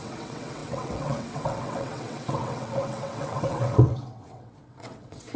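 Bathroom sink faucet running water into a slow-draining basin, shut off abruptly about three and a half seconds in with a short knock.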